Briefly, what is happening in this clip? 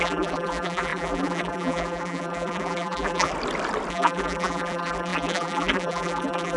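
Fast-flowing river water rushing and splashing, the River Tay running high after rain.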